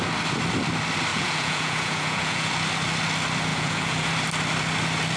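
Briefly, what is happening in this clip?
Brush fire truck's engine running steadily with a low, even hum.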